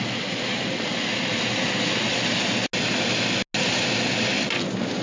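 Paper painted with potassium nitrate solution smouldering along the painted line: a steady hiss with one sharp crackle near the end. The heat decomposes the nitrate, and the oxygen it gives off drives the burning along the treated line. The sound drops out twice, briefly, about three seconds in.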